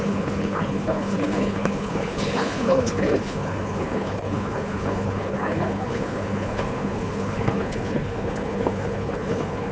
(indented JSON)
{
  "title": "Malmö, Sweden - Malmö station",
  "date": "2019-04-17 18:00:00",
  "description": "Waiting for the Öresund train in the Malmö station, and taking the train to Copenhagen.",
  "latitude": "55.61",
  "longitude": "13.00",
  "altitude": "3",
  "timezone": "Europe/Stockholm"
}